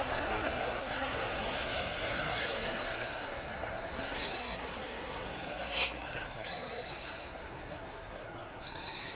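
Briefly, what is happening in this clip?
Class 156 Sprinter diesel multiple unit running past along a station platform.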